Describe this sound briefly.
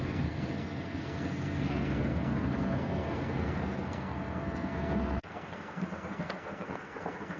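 Concrete mixer truck's engine running steadily.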